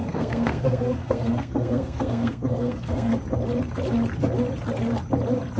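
Consul 13 kg top-load washing machine agitating a load of towels: the motor hums in short, even strokes, about two or three a second, as the agitator swings back and forth, with water churning.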